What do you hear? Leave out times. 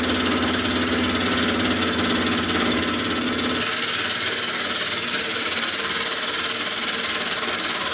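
Sieg X2.7L mini mill taking a facing cut across the top of an annealed steel block with a face mill: the spindle motor running under load with a steady, rapid chatter of the cutter inserts biting the steel.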